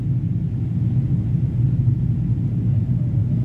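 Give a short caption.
Cabin noise inside a Boeing 777-200ER on its descent: a steady low rumble of airflow and its Rolls-Royce Trent 892 engines.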